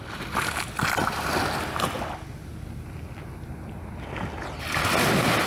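Small waves washing at the water's edge in two short surges, one about half a second in and a louder one near the end, over a steady low rumble.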